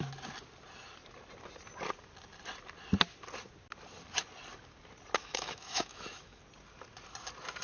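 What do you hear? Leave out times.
Cleaver chopping lemongrass stalks on a round wooden chopping board.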